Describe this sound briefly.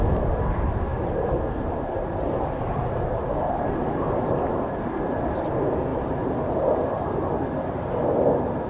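Jet noise from a Mitsubishi F-2B fighter's single F110 turbofan engine as it flies past overhead.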